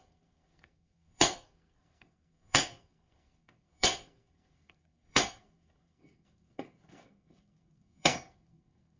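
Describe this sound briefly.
Hammer blows on a hot steel bar on an anvil, each a sharp ringing strike.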